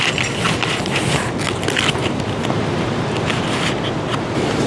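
Irregular crackling and rustling of a small paper first-aid wrapper being torn open and crinkled in the hands.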